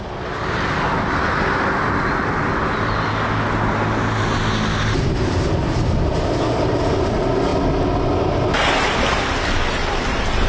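Steady outdoor background noise, a rush of wind and water, with a low steady hum in the middle part. The sound changes abruptly twice.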